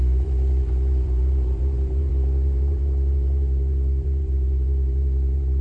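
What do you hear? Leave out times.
Toyota Crown S180 V6 started at the exhaust tailpipe: a brief crank.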